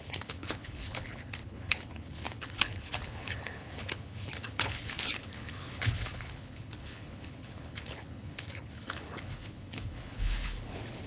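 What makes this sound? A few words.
card handling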